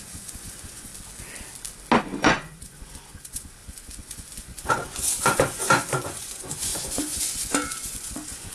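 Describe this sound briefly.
Beef burger and onions sizzling in a non-stick frying pan, with a plastic spatula scraping and knocking against the pan as the food is lifted out. The sizzle flares briefly.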